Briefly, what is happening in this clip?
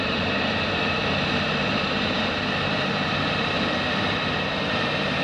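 John Deere 8360RT rubber-tracked tractor's diesel engine running steadily under heavy load, pulling an eight-furrow Gregoire Besson reversible plough through heavy land.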